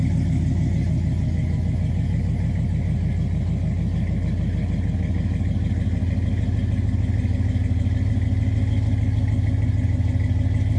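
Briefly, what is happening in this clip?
Hellcat-swapped Dodge Ram 1500's supercharged 6.2-litre Hemi V8 idling steadily through its exhaust, a loud, deep, even engine note.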